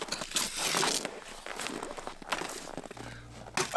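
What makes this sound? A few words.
chopping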